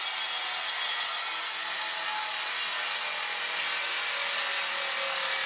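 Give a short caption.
Cordless reciprocating saw (Sawzall) with a flush-cut blade cutting through a galvanized steel pipe pole at floor level, running steadily with a shifting metallic whine.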